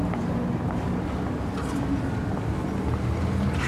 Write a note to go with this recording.
A small soundwalk on a normal summer day on the busiest street in the city. Recorded with Zoom Hn4 Pro.